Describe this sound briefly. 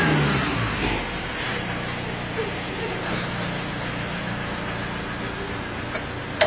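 Car engine revved up from idle and held at high revs, heard close to the tailpipe.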